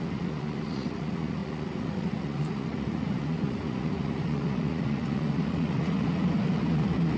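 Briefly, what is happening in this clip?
Airbus A320 jet engines and cabin air droning steadily, heard from inside the passenger cabin as the airliner taxis.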